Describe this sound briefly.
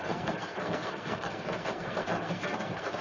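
Bosch Serie 4 VarioPerfect washing machine drum turning in its rinse stage, with water sloshing and splashing against the door glass and the load tumbling.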